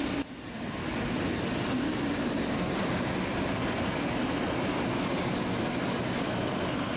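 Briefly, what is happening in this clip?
N700-series Shinkansen train pulling into the station platform, slowing as its cars slide past.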